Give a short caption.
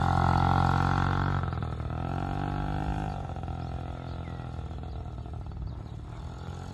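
Small children's motocross bike engine, ridden slowly in figure-eights, its pitch rising and falling with the throttle.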